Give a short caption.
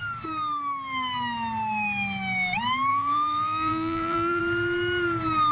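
Emergency-vehicle siren in wail mode with a Whelen Howler adding its deep low tone beneath the ordinary siren tone.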